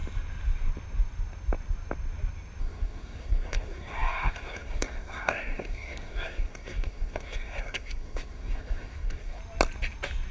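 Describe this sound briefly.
Scattered sharp knocks of cricket balls striking bats in the training nets.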